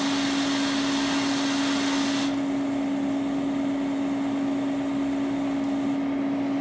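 HP-85's built-in tape drive running, a steady motor whir with a hum under it; the higher hiss drops away about two seconds in.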